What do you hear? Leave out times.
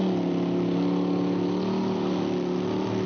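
Big-engine mud-bog trucks revving as they run through a mud pit.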